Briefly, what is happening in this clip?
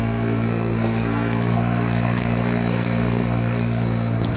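ATV (quad) engine pulling a rider on a board through mud and water.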